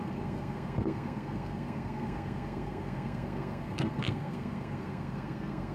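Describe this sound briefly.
Sharp clicks and knocks of a screwdriver and small screws on a workbench as screws are undone from a small plastic generator housing.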